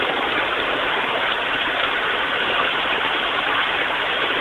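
Steady rushing running noise of a ride-on 5-inch gauge loco driven by a brushless electric motor through a chain drive, climbing a steep grade under power.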